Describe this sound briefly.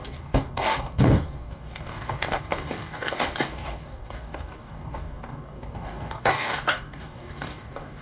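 Plastic shrink-wrap crinkling and tearing off small cardboard trading-card boxes as they are unwrapped and handled, with irregular crackles and a few louder knocks of boxes set on the table.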